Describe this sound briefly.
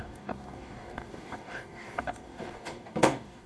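Scattered light knocks and clicks of things being handled in a kitchen.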